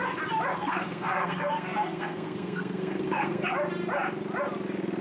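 Hunting dogs barking and yipping in quick, uneven short bursts. A motorcycle engine idles steadily underneath.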